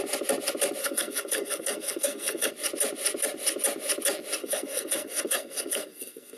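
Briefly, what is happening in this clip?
Hand plane on its side sliding along a shooting board, shaving end grain off a small wooden wedge in rapid, repeated short strokes.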